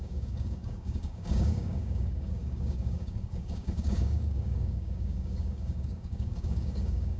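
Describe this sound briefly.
A Camaro's new four-bolt-main 350 small-block V8, still in break-in, heard from inside the cabin.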